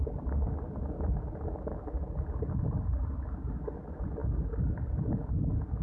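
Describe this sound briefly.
Heavy downpour and gusting wind, heard as a muffled, crackling rumble through a rain-soaked phone microphone.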